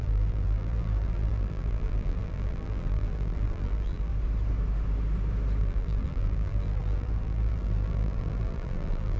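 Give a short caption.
A 2009 Hyundai diesel bus engine running steadily under way, heard from inside the cabin, with a deep low hum.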